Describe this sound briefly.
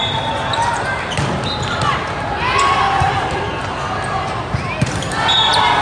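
Indoor volleyball rally in a large hall: sneakers squeaking on the court, a couple of sharp hits of the ball, and a background murmur of players and spectators.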